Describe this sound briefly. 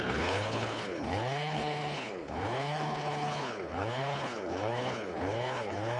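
Two-stroke chainsaw cutting into the trunk of a large pine on a felling back cut. The engine runs at high revs with its pitch sweeping down and back up as the chain loads in the wood.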